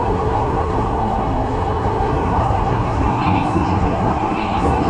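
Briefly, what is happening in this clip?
Hankyu 8300 series commuter car (car 8303) heard from inside, its steady rumble of wheels and motors in a subway tunnel.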